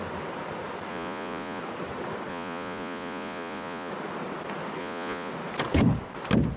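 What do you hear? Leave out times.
Steady rush of a shallow creek flowing over rocks.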